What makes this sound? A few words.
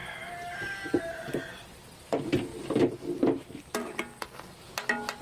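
rooster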